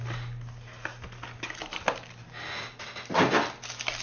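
Trading card pack wrappers and cards being handled: crinkling and rustling with scattered light clicks, and a louder crinkle about three and a half seconds in. A low hum at the start fades out within the first half second.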